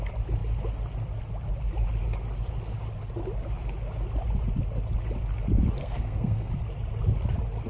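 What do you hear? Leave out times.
Small sea waves lapping and trickling over shore rocks, with a steady low rumble underneath and scattered small splashes.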